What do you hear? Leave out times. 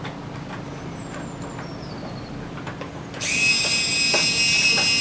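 Electric servo of a jet car's release mechanism whining in two long stretches with a short break between them.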